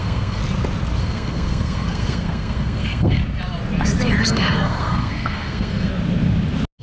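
Outdoor background of low wind rumble on the microphone with faint murmuring voices of other people nearby, and a single knock about three seconds in. The sound cuts out abruptly for a moment about six and a half seconds in.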